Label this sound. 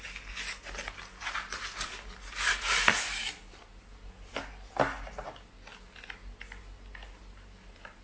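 scissors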